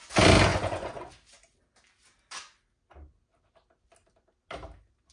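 A small 3D-printed two-stroke engine being flicked over by hand at its flywheel, trying to fire on starter fluid: one loud, noisy burst lasting about a second near the start, then four short sharp bursts as the flywheel is spun again.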